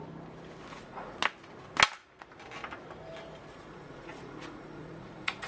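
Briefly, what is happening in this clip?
Scattered sharp knocks and clicks, about half a dozen, from wooden scaffold props being handled and fitted.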